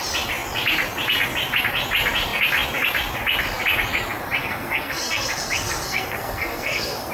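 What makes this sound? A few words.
bird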